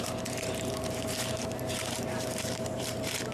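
Crumpled paper and bills crinkling and rustling as fingers dig through a wallet, a string of short irregular crackles over a steady hum.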